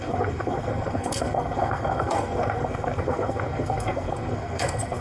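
Pot of water boiling on the stove, bubbling steadily, with scattered light clicks and one sharper knock about halfway through.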